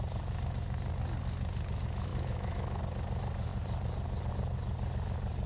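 Helicopter running on the ground, its tail rotor turning: a steady, loud engine and rotor drone with a fast, even pulsing low down.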